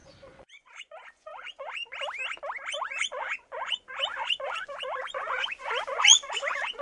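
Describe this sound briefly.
Guinea pigs squeaking in a rapid run of short rising squeaks.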